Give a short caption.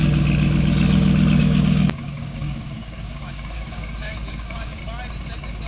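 1988 Chevrolet Caprice Classic's V8 running without catalytic converters, a loud, steady low exhaust drone with a few brief dips as the car moves slowly.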